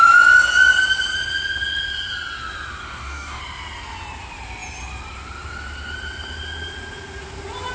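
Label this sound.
siren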